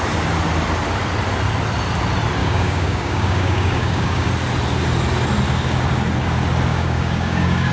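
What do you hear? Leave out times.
Road traffic passing.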